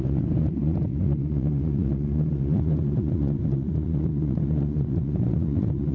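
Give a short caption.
Steady cabin noise of a Boeing 777-300 airliner in flight, heard from a window seat: a low, even rumble and rush of engines and airflow as the aircraft climbs through cloud.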